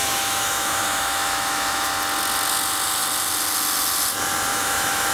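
Shoe-repair finishing machine running steadily while the worn rubber half sole of a climbing shoe is ground off against its sanding wheel, a continuous grinding hiss over the motor's hum. The hiss drops slightly about four seconds in.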